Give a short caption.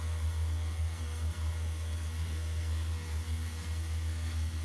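CNC router spindle running at 7200 rpm while a 3 mm endmill cuts a slot in a grade 5 titanium (Ti-6Al-4V) plate: a steady hum with several whining tones. The pitch and loudness shift abruptly a few times.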